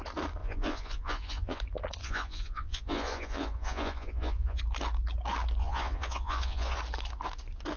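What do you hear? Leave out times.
Close-miked crunching and chewing of dry, crispy instant-noodle snack cubes: a dense run of many sharp crunches.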